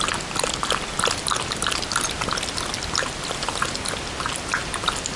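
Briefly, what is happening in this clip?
Toy poodle lapping water from a ceramic bowl.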